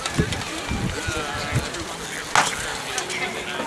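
A single sharp crack about two and a half seconds in: a rattan weapon blow landing in SCA armoured combat, with a few softer thuds of the fighters' movement before it.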